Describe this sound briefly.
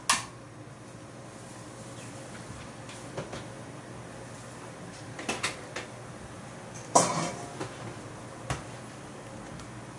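Stainless stand mixer running steadily, its flat beater churning yellow batter in a steel bowl.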